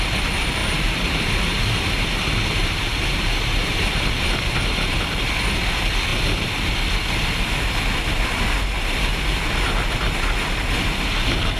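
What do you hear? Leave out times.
Motorcycle riding at steady speed: engine and wind noise blended into a constant rush with a deep rumble underneath.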